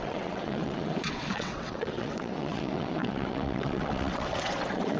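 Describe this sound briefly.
Small waves lapping and splashing against a plastic kayak's hull, with wind buffeting the microphone and scattered small clicks and ticks throughout.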